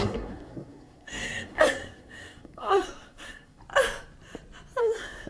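A woman sobbing: a breathy gasp followed by a short whimper that falls in pitch, repeated about once a second. Two sharp knocks come in the first half-second, before the sobbing starts.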